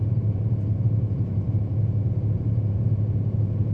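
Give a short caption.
Cummins ISL9 diesel of a 2010 NABI 40-SFW transit bus heard from on board, running steadily under way with a strong low drone.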